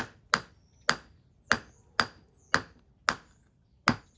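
Steel rock pick striking into a crack in a dolomite boulder, eight sharp taps about two a second, each with a short ring, working the crack open to split the rock.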